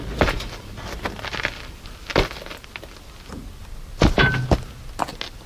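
Boots stepping out of a pickup onto a gravel road: a handful of separate crunching steps and knocks spread over several seconds, with a short high squeak about four seconds in.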